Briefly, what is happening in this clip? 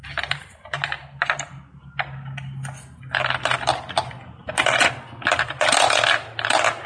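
Small plastic toy ball claw machine being played: its buttons click and plastic balls clatter as they drop into the tray.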